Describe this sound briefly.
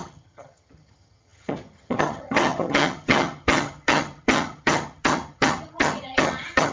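Hammer driving nails into wooden boards.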